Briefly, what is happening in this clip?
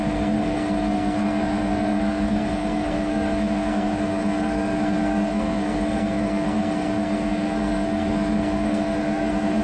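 Green Mountain Grills Daniel Boone Prime pellet smoker running, its fan giving a steady hum with a few held tones.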